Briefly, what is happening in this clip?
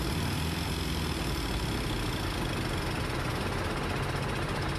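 A heavy vehicle engine running steadily, an even low rumble.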